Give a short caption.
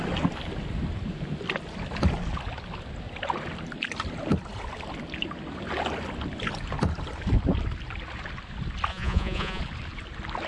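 Kayak paddle strokes splashing and dripping as the kayak moves through marsh water and lily pads, with wind gusting on the microphone.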